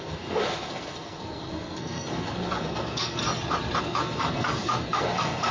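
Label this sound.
factory machine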